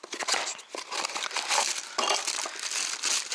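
Packaging being handled as an e-bike kit's display unit is taken out of its cardboard box: irregular crinkling and rustling with scattered sharp clicks.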